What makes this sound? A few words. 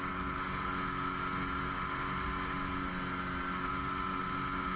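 snowmobile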